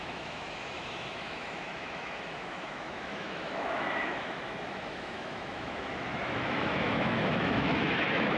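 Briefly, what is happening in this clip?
Airliner engine noise.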